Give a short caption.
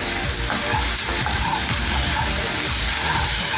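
Chopped red onion sizzling in a nonstick frying pan while a spatula stirs it, with frequent small scrapes and taps of the spatula against the pan.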